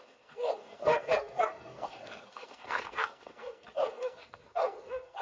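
A dog barking repeatedly in short, sharp barks at irregular intervals, some coming in quick runs of two or three.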